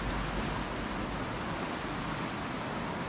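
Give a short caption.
A mountain river in flood rushing fast and full below a footbridge: a steady, even rush of water, swollen with rain and snowmelt from the mountains.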